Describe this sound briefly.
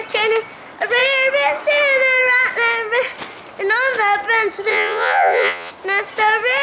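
A young child's high voice singing and vocalising in short phrases without clear words, some notes bending and some held.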